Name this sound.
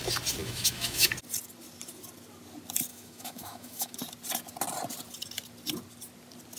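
paper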